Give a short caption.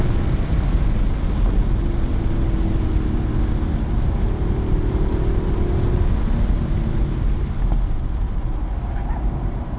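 Race car engine at high revs under full throttle, heard from inside the car with road noise, its pitch rising as it accelerates down a straight.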